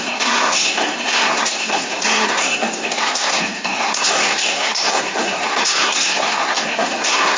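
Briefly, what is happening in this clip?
Multihead weigher counting single wrapped candies: a dense, continuous metallic clatter of its stainless-steel chutes and hoppers as the candies slide and drop through them, over a faint steady hum.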